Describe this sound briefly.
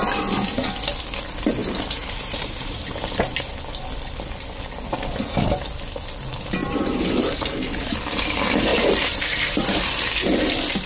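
Fish pieces sizzling as they fry in hot oil in an aluminium karai, with a metal spatula scraping and clicking against the pan as the pieces are turned and lifted out.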